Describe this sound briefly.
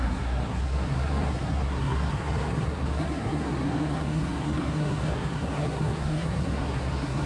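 Oliver 880 tandem tractors, two six-cylinder engines running steadily under load while pulling a moldboard plow.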